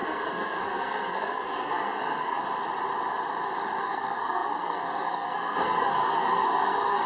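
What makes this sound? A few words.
truck engine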